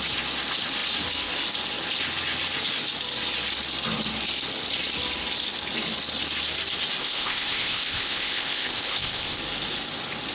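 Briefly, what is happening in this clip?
Kitchen tap running steadily into a stainless steel sink, the water splashing over a large rock oyster as its shell is washed by hand.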